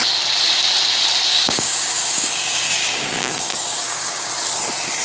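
Diced onion, red bell pepper and potatoes sizzling steadily in olive oil in a frying pan, with a short click a little before one and a half seconds in.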